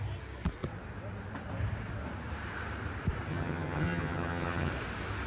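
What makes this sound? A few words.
waterslide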